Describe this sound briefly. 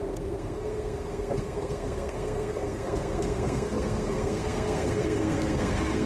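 Great Western Railway Class 387 electric multiple unit approaching and running past close by, growing steadily louder.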